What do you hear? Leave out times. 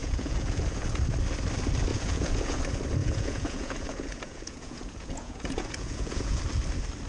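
Cube Stereo Hybrid 160 full-suspension e-mountain bike ridden fast down a dirt trail: its tyres rumble over the ground, the bike rattles and knocks over the bumps, and wind buffets the microphone.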